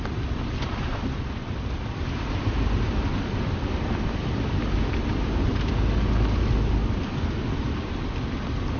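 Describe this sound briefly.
Off-road vehicle driving slowly along a dirt forest trail: a steady low rumble of engine and tyres, with wind buffeting the microphone.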